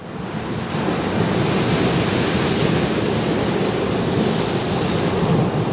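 Ocean surf: a steady rush of waves that fades in just after the start.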